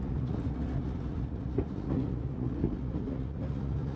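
Class 122 'Bubble Car' diesel railcar running under power, heard from the driver's cab: a steady diesel engine drone with a few sharp clicks of the wheels over rail joints and pointwork.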